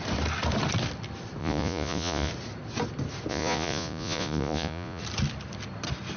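Hands rummaging through a cardboard box of loose used car parts: irregular clattering and knocking of metal and plastic pieces against each other and the box, with a few louder knocks, the loudest about a second and a second in.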